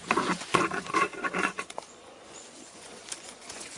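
Dry sticks and brush rustling and scraping as branches are handled and laid across a stick frame, busiest in the first two seconds, with a single click about two seconds in, then only faint rustling.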